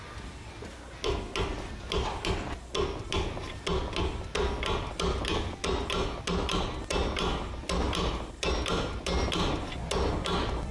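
Hammer blows in a steady rhythm, about two or three a second, each with a short ring, starting about a second in and stopping near the end.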